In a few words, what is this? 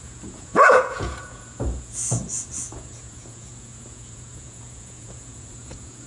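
dog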